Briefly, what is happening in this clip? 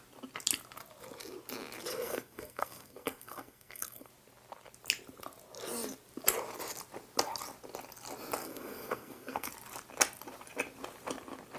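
Close-miked eating of tteokbokki: chewing fish cakes and rice cakes coated in spicy sauce, with many small mouth clicks and smacks.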